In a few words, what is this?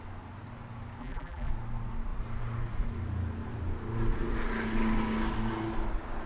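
car engine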